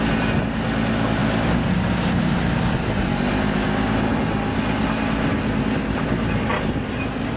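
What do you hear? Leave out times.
Deutz turbo diesel engine of an Extec mobile tracked jaw crusher running steadily, its note shifting a little a couple of times, with a few short clanks.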